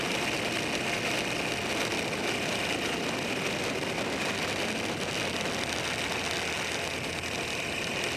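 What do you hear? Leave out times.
A vehicle engine running steadily under a constant wash of noise, with no change in pace.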